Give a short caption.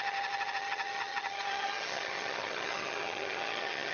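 Bosch GOF 1250 CE router running at full speed, cutting box-joint fingers through a jointing-jig template and removing a lot of material. Its cutting sound changes as it moves along the cut.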